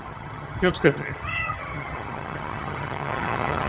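A kitten on a roof meowing once: a single short meow that falls in pitch, about one and a half seconds in, just after a brief sharp sound.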